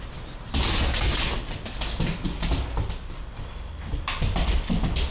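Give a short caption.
A dog's claws clicking and scrabbling on a hard plank floor as it spins and pounces after a laser dot.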